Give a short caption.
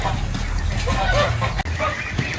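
Poultry calling in short, repeated notes.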